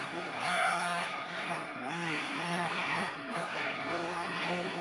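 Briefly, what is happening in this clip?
Small 50cc youth motocross bike engines racing on a dirt track.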